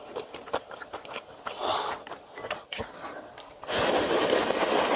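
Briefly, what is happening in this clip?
Eating noodle soup: chopsticks and a ladle tapping and scraping in a ceramic bowl, with chewing and short slurps of noodles and broth.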